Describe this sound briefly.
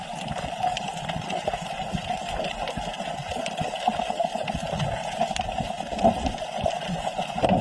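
Steady, muffled underwater water noise picked up by a camera below the surface.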